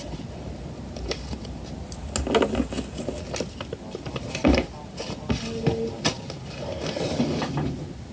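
Sticky notes and bits of paper being handled and shuffled, with light rustling and small clicks, and one sharp knock about halfway through.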